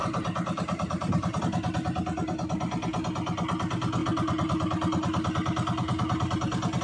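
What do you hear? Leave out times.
Outrigger fishing boat's engine running steadily, a fast, even chugging beat that holds without change.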